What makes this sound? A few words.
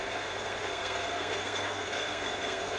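toy track booster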